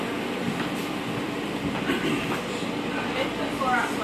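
Steady low hum of room background noise, with faint voices in the background.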